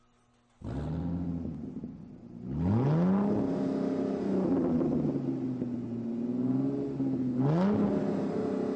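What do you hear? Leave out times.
Car engine revving over and over: the pitch climbs quickly, holds high and drops back, again and again.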